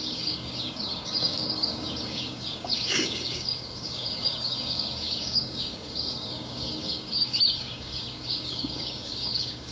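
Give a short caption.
Garden birds singing and chirping without pause, a dense chorus of short high calls.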